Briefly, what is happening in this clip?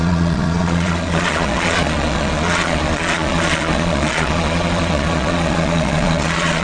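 Mack boom truck's diesel engine running steadily to power the crane while a septic tank is lowered on its chain.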